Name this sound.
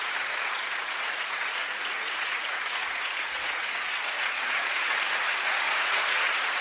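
applause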